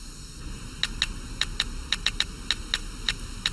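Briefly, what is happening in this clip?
Smartphone touch-keyboard tap clicks as a text message is typed.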